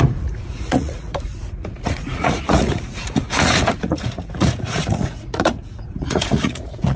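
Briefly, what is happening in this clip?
Shopping bags being loaded into a car through its open door: paper bags rustling, with scattered knocks and thumps of handling.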